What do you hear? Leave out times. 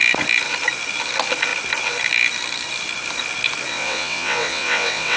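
A few scattered clicks from a computer mouse over a faint steady high-pitched whine and hiss.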